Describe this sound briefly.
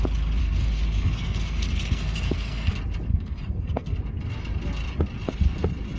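Fireworks going off: many sharp pops and bangs at irregular intervals over a steady low rumble.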